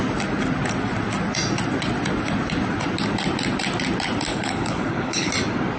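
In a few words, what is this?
spoon and bowl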